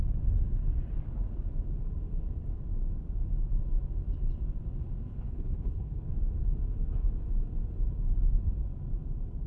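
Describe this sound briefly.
Low, steady rumble of a car's engine and tyres while driving, heard from inside the cabin.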